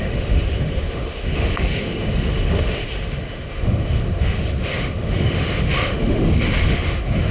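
Wind buffeting the camera's microphone: a low, rumbling roar that swells in gusts about six and a half seconds in and again near the end, with a single sharp click about one and a half seconds in.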